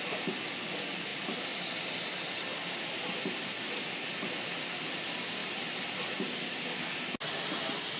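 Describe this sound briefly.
Pneumatic insert-handling machinery running with a steady hiss and faint rattling of brass inserts in a vibratory bowl feeder. A few short, sharp blasts of exhausting compressed air break in at irregular intervals.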